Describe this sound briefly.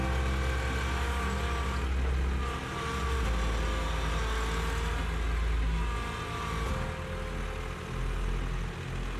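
Kubota B2261 compact tractor's three-cylinder diesel engine running under load while the tractor works its front loader.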